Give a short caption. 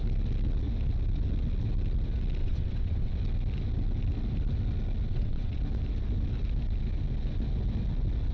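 A diesel train running along the track, heard from inside the driver's cab: a loud, steady low rumble.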